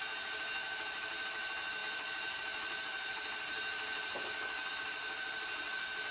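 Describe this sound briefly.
Electric stand mixer running steadily as it mixes whole wheat bread dough. Its motor gives a constant whine of a few fixed pitches over a steady hiss, unchanging throughout.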